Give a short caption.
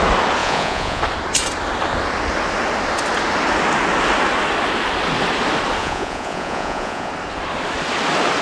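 Waves breaking on the beach and wind on the microphone, a steady rushing noise.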